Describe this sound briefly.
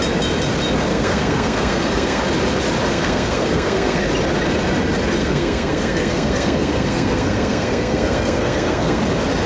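Freight train rolling steadily past a grade crossing: a loud, continuous rumble of wheels on rail with the clickety-clack of wheels over the rail joints.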